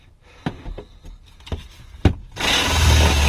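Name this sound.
drill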